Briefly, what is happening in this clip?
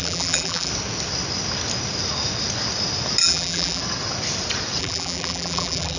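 Metal spoon tapping and scraping against a glass bowl while eating soup.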